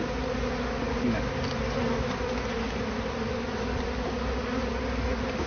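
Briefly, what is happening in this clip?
Honeybees of a disturbed colony buzzing steadily around comb being cut out of their nest, a continuous hum.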